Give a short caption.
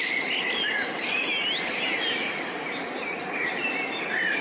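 Several songbirds chirping and singing at once, many short rising and falling calls over a faint steady hiss.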